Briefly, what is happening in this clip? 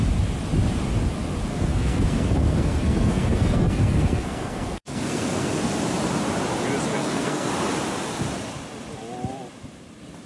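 Shorebreak waves breaking and washing up the sand, with wind buffeting the microphone in a heavy low rumble.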